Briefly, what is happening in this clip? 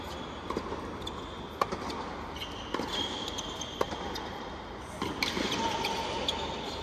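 Tennis ball being struck by rackets and bouncing on a hard court during a rally.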